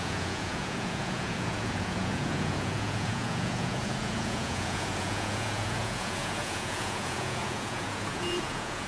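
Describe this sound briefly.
Heavy rain with traffic: a steady rushing hiss of rain and wet road noise.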